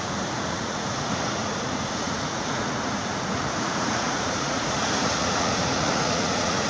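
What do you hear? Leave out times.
Heavy sea surf breaking over rocks.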